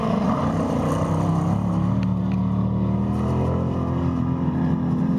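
Off-road racing buggy engines running hard on a dirt autocross track, a steady engine drone whose pitch climbs partway through as a buggy accelerates.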